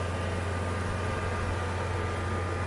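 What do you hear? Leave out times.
Tractor engine running steadily under load while pulling a two-bottom plow through sod, a constant low hum with no change in speed.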